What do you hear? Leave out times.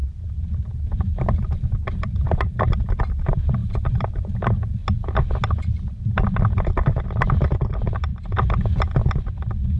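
Inside a vehicle driven fast on a rough dirt road: steady low rumble from the engine and tyres, with constant rattling clicks and knocks from bumps and gravel.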